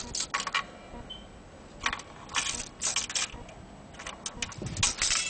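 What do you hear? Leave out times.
Short irregular bursts of light metallic jangling and scraping from a steel tape measure being handled against the metal strings of an old chord zither (autoharp).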